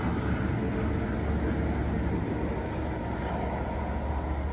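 GO Transit bi-level commuter train pulling away along the track, a steady low rumble of wheels on rail.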